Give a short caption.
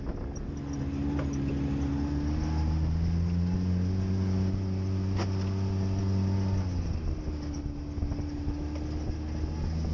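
Side-by-side UTV's engine running under way, its pitch rising and falling as the throttle is worked.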